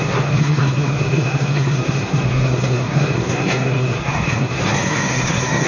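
Tractor engine running steadily while pulling a seed drill, heard from inside the cab, with light clicks and rattles from the hitch and drill; one sharp click stands out about three and a half seconds in.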